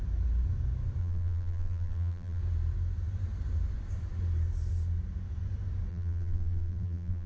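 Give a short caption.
Steady low rumble of a four-wheel-drive vehicle crawling up a rough, rocky dirt trail.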